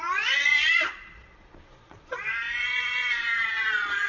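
Domestic cats yowling: a long call that rises in pitch and breaks off about a second in, then, after a short pause, a second long, drawn-out yowl.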